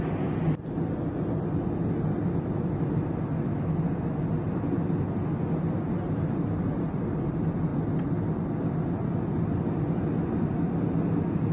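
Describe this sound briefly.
Steady drone of a jet airliner in flight, heard from inside the passenger cabin, low and even.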